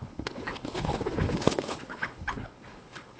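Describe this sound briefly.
Chickens squawking and clucking as the roosters are chased around the pen.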